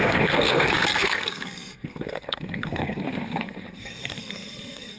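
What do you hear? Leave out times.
Scuba regulator heard underwater.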